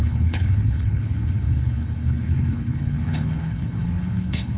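A steady low mechanical hum, with one tone in it slowly rising in pitch, and a few short light clicks.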